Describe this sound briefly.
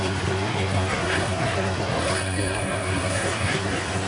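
Freight train of tank cars rolling past close by: a steady rumble with steel wheels clattering over the rail joints.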